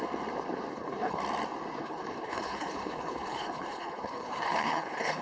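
Combine harvester's engine running as the machine drives slowly across a stubble field, a steady mechanical noise with a brief louder rush about five seconds in.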